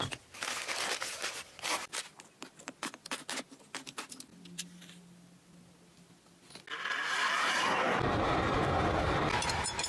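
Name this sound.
firewood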